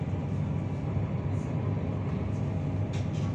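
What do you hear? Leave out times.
Steady running sound of a MAN NL323F diesel city bus under way: the engine's low drone over road noise, with faint rattles.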